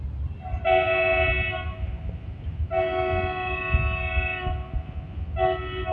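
Locomotive air horn sounding three chord blasts: about a second long, then a longer one of nearly two seconds, then a short one. Under the horn runs the low rumble and rail clatter of a loaded freight train of open wagons rolling past.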